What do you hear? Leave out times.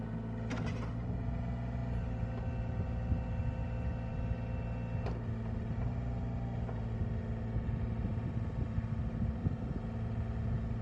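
Cat 303CR mini excavator's diesel engine running steadily while the boom, arm and bucket are worked. A few sharp knocks come through.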